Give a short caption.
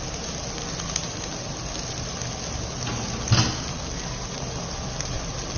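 Eggs and tomato masala sizzling in a hot nonstick kadhai on the pan's leftover heat, the gas already off.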